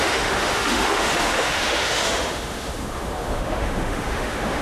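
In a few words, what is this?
sea waves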